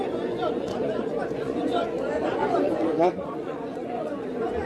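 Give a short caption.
Many people talking among themselves in an audience, a steady murmur of overlapping voices with a steady hum running underneath.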